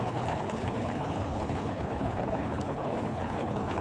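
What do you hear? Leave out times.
GT4 articulated tram rolling along street track, with car traffic passing close by, as a steady loud noise with a few faint clicks.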